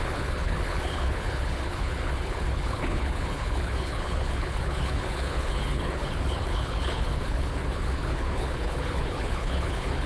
The rest of the ship-breaking yards, Sony PCM D50 + Soundman OKM II
24 June, ~15:00